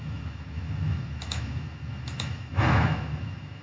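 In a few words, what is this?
computer mouse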